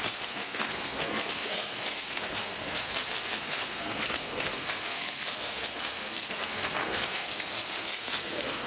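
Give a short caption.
Many Irish dancers' hard shoes clattering on a stone floor in unison, a dense, continuous rattle of fast heel and toe strikes.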